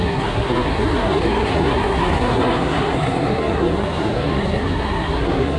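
Steady wind on the microphone over the continuous wash of sea waves.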